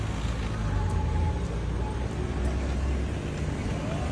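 Street noise dominated by a steady low motor-vehicle engine rumble, with faint voices from the walking crowd.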